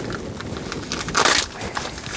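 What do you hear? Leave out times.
Packaging crinkling and tearing as a 25-piece punch and chisel set is unwrapped by hand.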